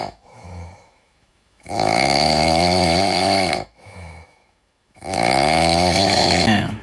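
Snoring from a dozing cat, on a green-screen meme clip. Two long, loud snores of about two seconds each begin about two seconds and about five seconds in, with short, quieter breaths between them.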